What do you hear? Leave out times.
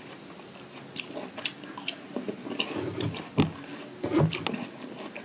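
Close-up chewing and mouth noises of a person eating small bites of food, with scattered sharp clicks between bites.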